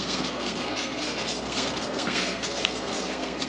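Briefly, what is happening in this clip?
Light, continuous crackling and rustling of a crisp nori sheet being rolled up around fried crispy rice by hands in disposable gloves.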